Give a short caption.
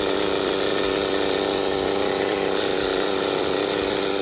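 Redcat Tornado S30's small two-stroke nitro engine idling steadily.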